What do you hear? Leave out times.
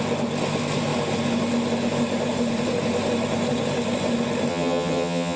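Electric potter's wheel motor running steadily as the wheel head spins.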